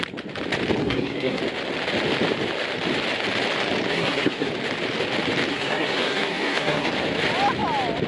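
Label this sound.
firework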